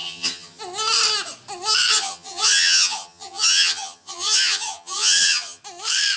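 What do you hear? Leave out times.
Newborn baby crying while being bathed.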